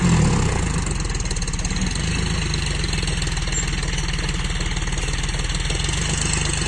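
Tractor diesel engine idling steadily, a low, even rumble.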